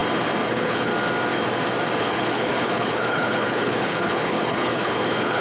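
Steady machine hum and hiss of lab room background noise, with a faint high tone that comes and goes about every two seconds.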